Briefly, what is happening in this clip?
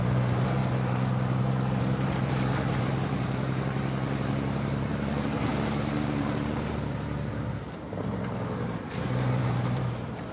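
Heavy diesel truck engine, a Caterpillar 3406, running steadily under way over road and wind noise.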